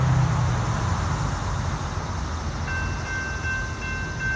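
A low rumble of a road vehicle passing near the start. About three seconds in, a steady, slightly pulsing high ringing tone starts: a railroad warning signal for an approaching train.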